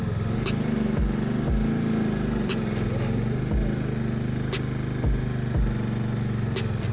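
Motorcycle engine running steadily at low speed, heard from the rider's seat, with dull thumps every second or so and a sharp click about every two seconds.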